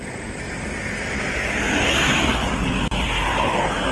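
Steady outdoor rushing of road traffic and wind, swelling about halfway through, with a brief dropout a little after three seconds.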